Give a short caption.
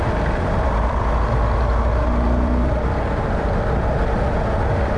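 Steady running noise of a moving vehicle: an even, unbroken drone of engine and road noise.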